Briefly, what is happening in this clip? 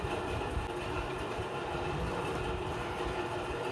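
Steady machine noise: a continuous hum with several steady tones over a low rumble, like an engine running.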